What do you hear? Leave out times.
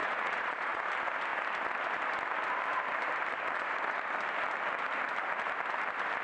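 Large audience applauding steadily in a concert hall, a long, unbroken ovation.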